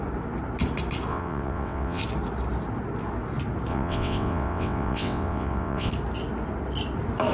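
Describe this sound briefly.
Hot Wheels toys and their packaging handled by hand: frequent small clicks, clinks and rattles.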